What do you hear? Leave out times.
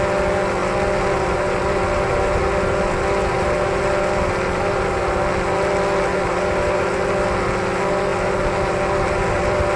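DJI Phantom 3 quadcopter hovering: its four motors and propellers give a steady whine that does not change pitch, over a rush of downwash, heard loud and close from a camera hung directly beneath the drone.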